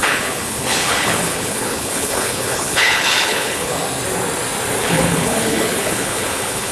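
Oxy-fuel gas welding torch flame hissing steadily while brass filler is melted onto a steel-pipe-to-copper-tube joint.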